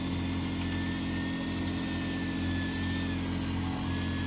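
Boat engine running steadily with an even low hum, a thin high whine holding over it.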